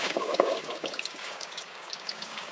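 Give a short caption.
Water trickling and dripping.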